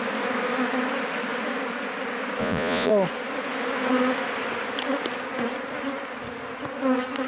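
African honeybees buzzing in a steady hum around an opened top-bar hive.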